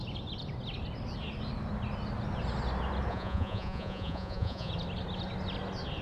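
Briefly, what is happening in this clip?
Many small birds chirping and twittering together over a low, steady rumble of outdoor background noise.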